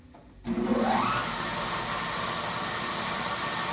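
Freshly restored Canadian Blower & Forge No. 15 floor drill press powered up: its electric motor comes on suddenly under a second in with a quick rising whine as it spins up, then runs steadily, driving the belt and spindle. The owner judges that it sounds good.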